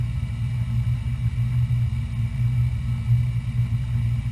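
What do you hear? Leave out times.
Bench grinder motor running with a steady low hum while a wooden stick is pressed against the spinning wheel, giving an uneven high grinding hiss as wood is taken off.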